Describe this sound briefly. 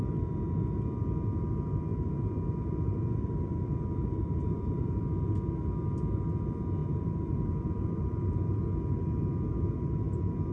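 Steady cabin noise of a high-wing turboprop airliner on approach: a low, even rumble with a constant high whine from the engines and propellers over it.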